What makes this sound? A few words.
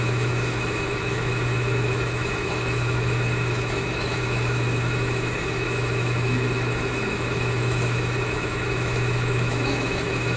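hum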